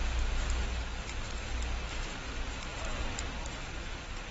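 Knitting needles clicking faintly and irregularly as stitches are purled along a row, over a low steady hum.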